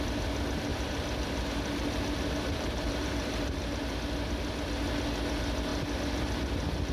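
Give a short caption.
Ford Bronco engine idling steadily, heard close up in the engine bay by the accessory belt and pulleys. The sound is even.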